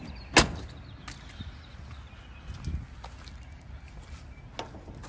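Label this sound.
car door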